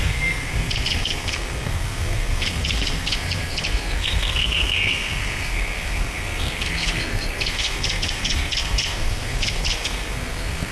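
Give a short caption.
Female white-tailed eagle whining.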